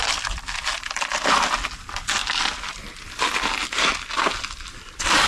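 Footsteps crunching on loose ground, a string of uneven steps with one louder crunch near the end, over a low rumble.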